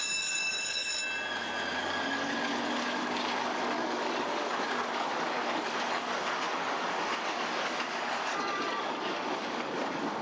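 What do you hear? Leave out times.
Children's miniature ride-on train running along its track with a steady rumble and clatter of wheels.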